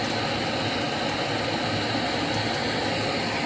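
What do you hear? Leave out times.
Gas blowtorch running steadily, heating a steel cutting tool to bright orange in a firebrick hearth for hardening.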